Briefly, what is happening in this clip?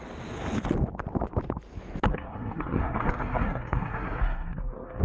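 Wind buffeting the microphone of a camera mounted on a stand-up paddleboard, with choppy waves splashing around the board.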